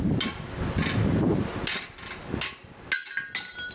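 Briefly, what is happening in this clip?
Irregular knocks and clanks of steel being handled and struck.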